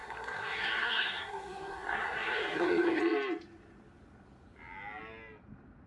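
Red deer stag roaring in the rut: two long, deep roars, then a fainter, shorter one about five seconds in.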